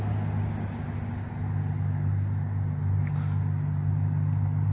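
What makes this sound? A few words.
engine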